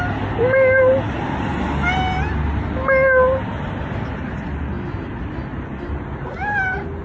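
Cat meowing: four short meows about a second apart, then a pause and one more rising meow near the end.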